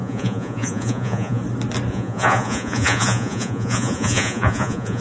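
Pages of a picture book being leafed through by hand: a few short, faint paper rustles and flicks in the second half, over a low steady hum.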